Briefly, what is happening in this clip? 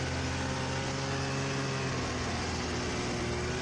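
Snowmobile engine running steadily at travelling speed, heard from the driver's seat, pulling a loaded sled through deep snow, with a steady hiss over the engine note.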